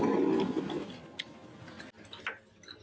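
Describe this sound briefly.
Metal-tipped pen scraping across paper in two long strokes, with a few light taps of the pen later on.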